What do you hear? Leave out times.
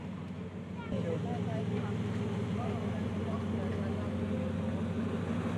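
Motor rescue boat engines running with a steady hum.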